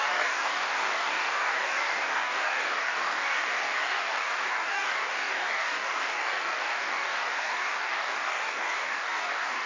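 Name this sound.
applause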